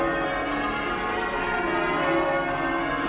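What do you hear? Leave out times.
Ring of ten church bells in D flat, cast in 1892 by John Taylor & Co (tenor 38 cwt), rung full-circle by a band of ringers pulling ropes, the bells striking one after another in a steady, unbroken sequence.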